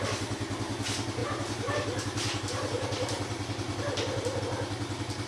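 Yamaha Vega Force i's single-cylinder four-stroke engine idling steadily with an even pulse, freshly top-overhauled.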